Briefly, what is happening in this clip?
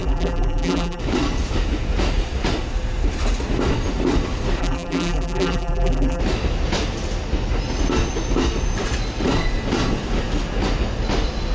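Kintetsu 80000 series Hinotori limited express train rolling slowly past, its wheels clattering over the rail joints in repeated clusters of beats.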